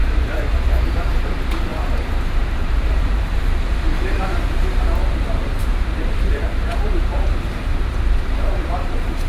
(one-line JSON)
{"title": "Löhrrondell, Löhrcenter, Koblenz, Deutschland - Löhrrondell 7", "date": "2017-05-19 15:00:00", "description": "Binaural recording of the square. Seventh of several recordings to describe the square acoustically. People on the phone, in front of a shop window next to a shopping mall. Rainy day, car sounds.", "latitude": "50.36", "longitude": "7.59", "altitude": "76", "timezone": "Europe/Berlin"}